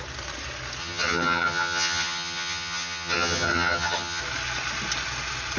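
Yellow peppers sizzling in a hot cast iron pan while a metal utensil stirs them, scraping and clattering against the pan in three short bursts.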